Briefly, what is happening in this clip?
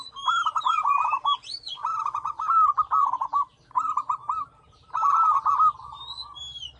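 Several zebra doves (perkutut) cooing, their calls overlapping.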